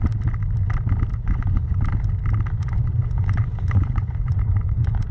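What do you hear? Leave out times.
Continuous rumble and rattle of a bicycle's tyres rolling slowly over granite cobblestones, the camera mount shaking with many small knocks.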